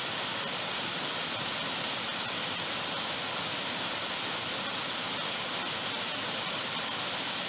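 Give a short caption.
Waterfall rushing steadily down a rocky gorge, a constant roar of falling water.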